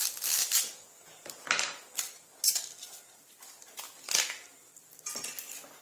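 Outer fibrous layers being stripped off a banana stem by hand and knife: several short, crisp tearing and scraping strokes, spread unevenly.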